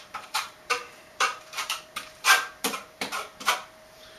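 Steel notched trowel scraping and clicking against a tile while spreading pre-mixed acrylic tile mastic on its back: a dozen or so short, irregular scrapes and knocks, the loudest near the end.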